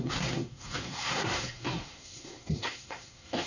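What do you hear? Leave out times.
Walnut pieces being gathered on a wooden cutting board and scattered over a cake: faint, irregular light taps and clicks, about a dozen, with soft rustling between them.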